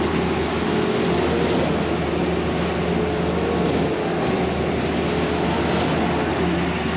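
Putzmeister 38-5 truck-mounted concrete boom pump running flat out at about 150 cubic meters per hour. The engine is held at high revs with a steady hum, and a sharp knock comes about every two seconds as the pumping cylinders change stroke.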